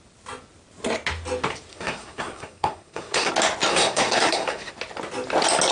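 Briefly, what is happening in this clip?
Sound-design crackling.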